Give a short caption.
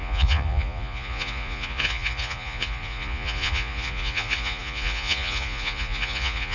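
Wind buffeting the microphone of a camera on a fast-moving vehicle, with steady road rumble and frequent sharp clicks and rattles.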